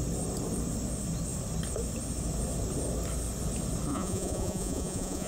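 Steady outdoor background with crickets or other insects making a constant high drone. A few faint clicks and one brief soft sound come about three and a half seconds in.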